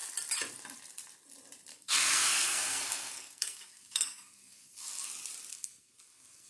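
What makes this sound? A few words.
cooking sizzle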